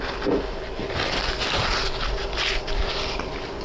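Close-miked chewing and lip-smacking: irregular wet clicks and smacks, busiest in the middle, with a soft thump about half a second in and a faint steady hum underneath.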